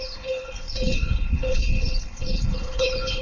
Cerezales del Condado, León, España - Taller MT bueyes